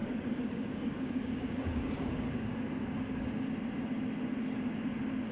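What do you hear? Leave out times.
81-717A metro train pulling out of a station.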